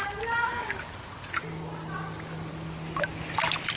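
River water gurgling into a plastic water-purifier container held under the surface, with short glugging blips as air escapes. Near the end it splashes louder as the container is lifted out and water pours off it.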